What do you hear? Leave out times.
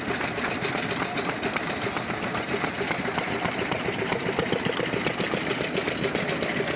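Several small vintage stationary engines running together, a fast, steady beat of firing strokes from more than one engine at once.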